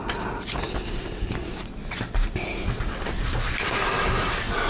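Hands handling a gaming mouse's packaging: the rustling of a paper manual and of the mouse's fabric protective pouch, with small clicks and a soft knock about halfway through. The handling gets louder near the end.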